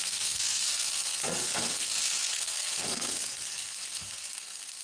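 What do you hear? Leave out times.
Oiled frozen chicken tenderloins sizzling as they are laid on the hot air-fry rack of a preheated air fryer oven.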